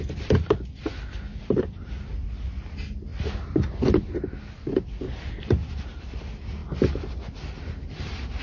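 Flat-blade screwdriver prying at a plastic door courtesy lamp set in car door trim: irregular sharp clicks and taps of metal tip on plastic, spread over several seconds, over a low steady rumble.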